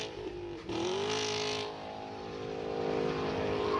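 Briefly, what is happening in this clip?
A car doing donuts in a burnout box, its engine revving up and falling back again and again while its spinning tires squeal and skid on the pavement.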